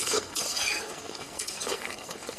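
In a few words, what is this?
stirring pot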